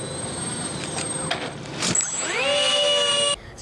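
Motors of a radio-controlled A-10 Warthog model with twin 64 mm ducted fans, in flight: a steady high whine over a rushing noise. About two seconds in comes a rising whine as the motors throttle up, and it stays loud until it cuts off suddenly near the end.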